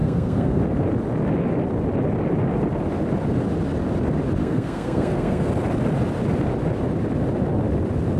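Wind buffeting the microphone over the steady wash of surf breaking on the shore.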